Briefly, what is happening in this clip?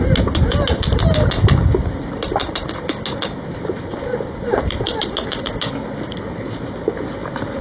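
Rhodesian ridgeback puppies playing together: scattered clicks and scrabbling of paws.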